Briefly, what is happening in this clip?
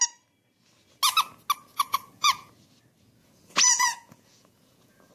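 Squeaky rubber toys, a Winnie the Pooh figure and a yellow rubber duck, squeezed again and again, giving quick runs of short high squeaks with gaps between.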